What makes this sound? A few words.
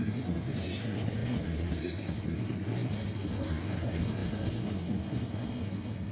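freight train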